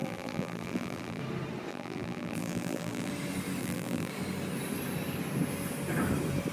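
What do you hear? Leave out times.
Caterpillar 385C hydraulic excavator running under load, its diesel engine rumbling steadily with a hydraulic whine that wavers in pitch as the boom works the bucket in the water. A few sharp knocks and clanks break through.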